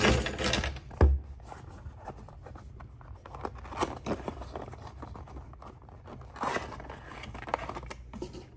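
Small cardboard diecast-car box being handled and opened by hand: rustling, scraping and tearing of card, with a few louder bursts.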